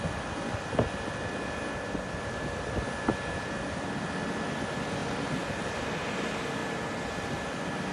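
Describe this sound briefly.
Jet airliner's engines running at taxi power: a steady whine with a fixed high tone over a broad rushing noise, with a few sharp ticks.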